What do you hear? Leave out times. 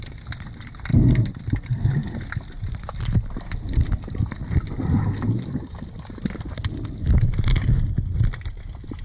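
Muffled underwater water noise picked up by a submerged camera: low rumbling and sloshing that swells and fades with the water's movement, with a few dull knocks.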